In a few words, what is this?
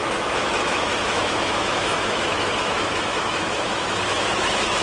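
diesel locomotive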